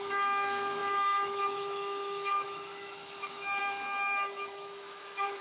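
High-speed spindle of a small CNC engraving machine running with a steady whine while the cutter engraves copper. A higher, ringing whine swells and fades several times as the tool bites into the metal.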